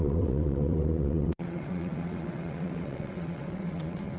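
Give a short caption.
Steady low rumble of an airliner cabin in flight, engines and airflow.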